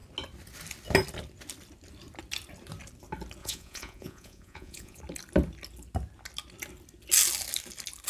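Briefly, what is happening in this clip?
Forks and a spoon clicking and scraping against a serving tray and a glass bowl as the last of the sauce is scooped up, in many short irregular strokes.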